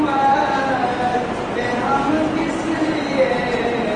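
A single voice with long held notes that slide from pitch to pitch, like sung or chanted recitation, over a steady background hiss.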